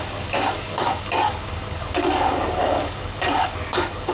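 Flat spatula scraping and knocking against a nonstick kadai as thick tomato-paste masala is stirred and fried down in oil, sizzling. The strokes come in quick runs, with a longer scrape about two seconds in.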